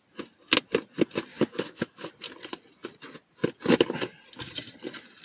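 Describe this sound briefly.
Hands pulling and tearing at a tightly wrapped package.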